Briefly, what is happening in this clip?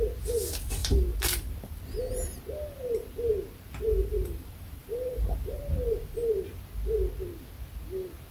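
A pigeon cooing faintly in the background, in three phrases of about five low coos each.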